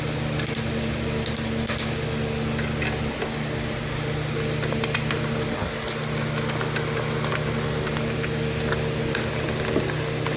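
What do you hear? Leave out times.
Sharp metallic clicks and clinks of a 10 mm socket on an extension against the carburetor mounting nuts and studs of a small Honda mower engine.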